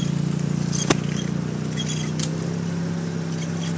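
Car engine running steadily at low speed, heard from inside the cabin as a low hum, with one sharp click about a second in.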